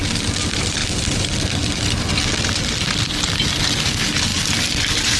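Toothpick-studded whole tomatoes sizzling in a frying pan: a steady hiss dotted with many fine crackles and pops, over a low steady hum.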